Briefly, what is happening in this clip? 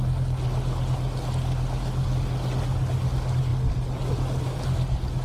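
Pusher tug's diesel engines running steadily as it pushes a barge, a constant low drone, with wind and water noise over it.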